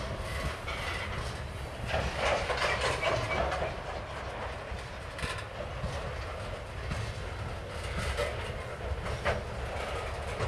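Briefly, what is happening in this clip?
Coal hopper cars of a slow freight train rolling past.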